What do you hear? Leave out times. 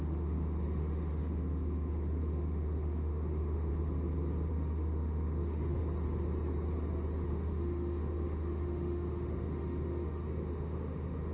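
Cabin sound of a Class 156 diesel multiple unit: the underfloor Cummins diesel engine drones steadily under a rumble of wheels on the track.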